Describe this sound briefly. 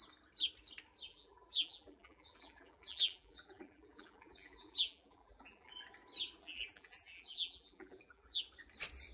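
Common starlings chirping and calling in many short, high notes, with wing flutters as birds fly to and from the water dish.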